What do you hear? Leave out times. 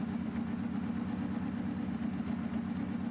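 Suzuki GS550's air-cooled inline-four engine idling steadily, at an even speed, while its carburettor idle mixture is tuned with a Colortune plug in one cylinder.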